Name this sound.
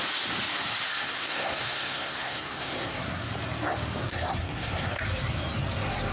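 frying pan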